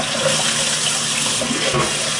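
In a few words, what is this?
water tap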